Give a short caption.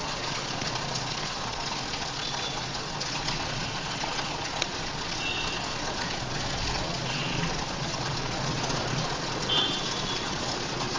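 Overflowing overhead water tank's water pouring and splashing steadily onto a concrete rooftop, a continuous even rush of falling water. A few short high chirps come through it now and then.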